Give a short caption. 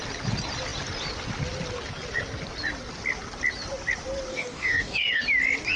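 Songbirds chirping in short bursts.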